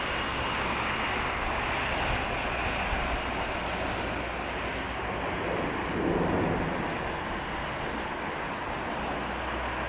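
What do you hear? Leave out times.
Boeing 777-200LR's GE90 turbofans running at taxi power, a steady rushing engine noise as the airliner rolls slowly past.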